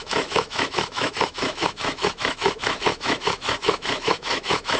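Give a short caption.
Bow drill being worked.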